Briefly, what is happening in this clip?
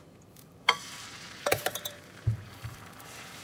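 A steel ladle clinking several times against a stainless steel bowl as spinach-egg batter is stirred and scooped.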